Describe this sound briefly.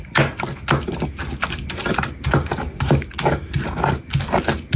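Stone pestle (tejolote) knocking and grinding in a stone molcajete as it crushes roasted tomatoes and chiles into salsa.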